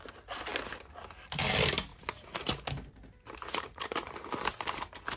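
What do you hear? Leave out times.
Kraft paper crinkling and rustling as it is folded and creased by hand, in uneven bursts.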